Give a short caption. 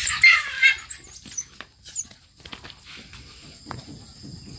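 Two bouts of high-pitched yelping and squealing from a dog and a pet monkey tussling.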